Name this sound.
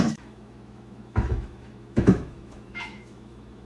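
cat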